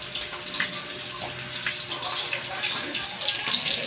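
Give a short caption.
Steady hiss of meat frying in a hot pan, with short clicks of metal tongs against a ceramic bowl of marinade.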